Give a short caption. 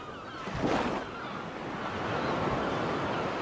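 Ocean surf washing in and out in swells, with many short seabird calls over it.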